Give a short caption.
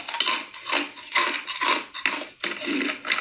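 Hard ice being bitten and crunched between the teeth close to the microphone.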